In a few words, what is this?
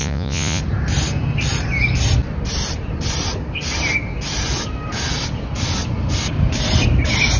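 spray can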